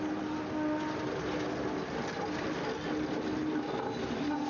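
Hong Kong double-deck electric tram passing close by on street track: a steady low hum that drops out and returns, over a rumbling, clicking wheel-and-rail noise.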